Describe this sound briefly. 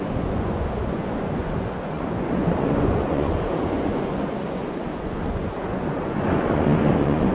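Small waves breaking on the shore.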